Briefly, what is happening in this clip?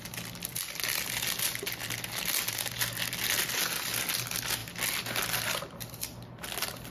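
Clear plastic packaging bag crinkling and rustling as a small speaker tweeter is pulled out of it and handled, a continuous crackle of small clicks over a low steady hum.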